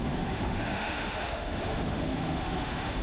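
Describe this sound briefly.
Flying Scotsman, an LNER A3 three-cylinder 4-6-2 steam locomotive, moving slowly past at close range. Its wheels and motion rumble on the rails and steam hisses, heavy and steady throughout.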